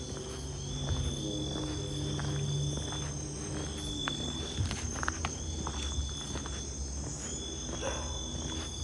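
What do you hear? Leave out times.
Night insects chirping: a steady high-pitched trill with a lower chirp that pulses on and off. Scattered footsteps crunch on a dirt track.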